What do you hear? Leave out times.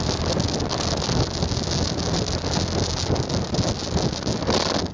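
Motorcycle riding in traffic: a steady low engine hum under heavy wind rushing over the microphone, with a few sharp gusts of buffeting.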